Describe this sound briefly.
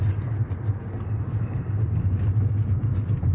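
Car cabin noise while driving: a steady low road and engine rumble.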